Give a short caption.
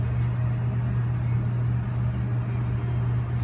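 Steady low machine hum with a light hiss over it, unchanging throughout.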